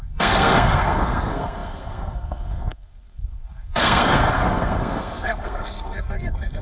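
Artillery gun firing twice, about three and a half seconds apart. Each shot is a sharp blast followed by a long rumbling echo that dies away over a couple of seconds.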